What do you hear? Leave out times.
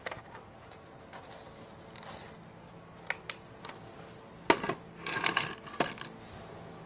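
Scattered metal clinks of hand tools, sockets and bolts being handled.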